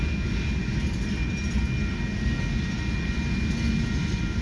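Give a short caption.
Loaded oil-train tank cars rolling steadily past a grade crossing: a continuous rumble of steel wheels on the rails, with a faint steady high whine over it, heard through the windshield from inside a car.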